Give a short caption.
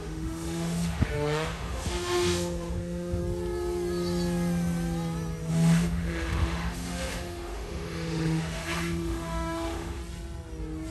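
YXZNRC F280 flybarless RC helicopter's dual brushless direct-drive motors and rotors whining at a steady pitch at head speed.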